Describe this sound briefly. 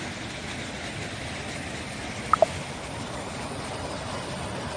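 Chalakudy River rapids running fast and full with monsoon water, a steady rushing of water over rocks.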